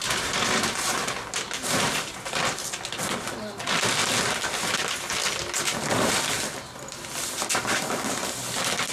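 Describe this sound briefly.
Plastic compost bag and tarp rustling and crinkling in irregular bursts as potting compost is tipped out of the bag onto the tarp and mixed by hand.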